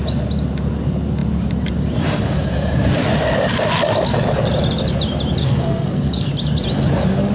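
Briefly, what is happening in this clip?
FTX Tracer brushed-motor RC buggy running laps on a dirt track.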